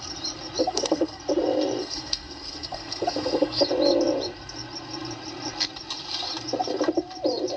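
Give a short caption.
Pigeons cooing.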